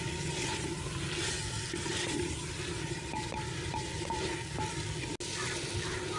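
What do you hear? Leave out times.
Cauliflower sizzling in hot oil in a clay pot while a slotted spoon stirs and scrapes it, at the dry-frying (bhuna) stage of aloo gobi.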